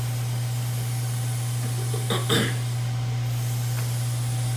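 Steady low room hum. About two and a half seconds in there are two brief knocks, handling noise as the camera is approached and touched.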